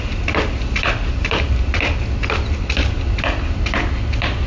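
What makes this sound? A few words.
clicking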